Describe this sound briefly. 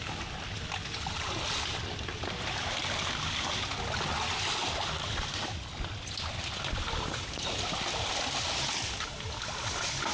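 Irregular splashing and sloshing of shallow water as people wade and pull water hyacinth up by hand.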